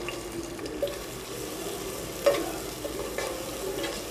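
Chopped onions sizzling in hot oil as they go into the pot and are stirred with a wooden spatula. The spatula knocks against the pan a few times, most clearly about one second and two and a half seconds in.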